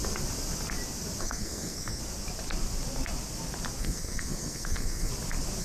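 Footsteps on a paved path, with short sharp ticks, over a steady high-pitched insect chorus.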